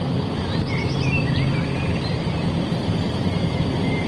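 Steady outdoor background noise with a faint low hum and a few short, high bird-like chirps.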